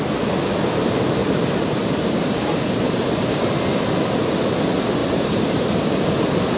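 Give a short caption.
Ocean surf.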